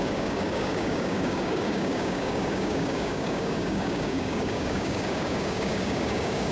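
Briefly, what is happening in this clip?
CSX freight train's cars rolling past at speed: a steady loud rumble of steel wheels on rail.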